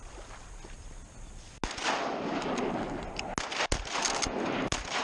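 Shotgun shots: a sharp click about one and a half seconds in, then rustling movement and a quick run of sharp cracks, the loudest two close together in the middle.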